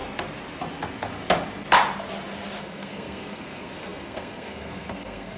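Fingertips pressing and dimpling pide dough against a floured wooden counter: a quick run of light knocks, with one louder slap a little over a second in. After that the knocking stops and only a steady low hum is left.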